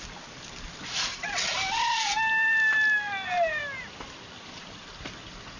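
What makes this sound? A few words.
rooster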